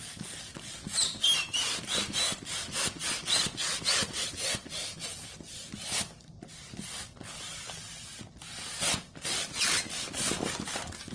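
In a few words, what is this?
plastic crinkling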